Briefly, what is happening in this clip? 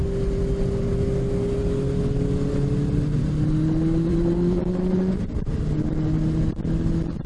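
Sport motorcycle engine heard from on board while riding at speed; its pitch holds and climbs with the throttle.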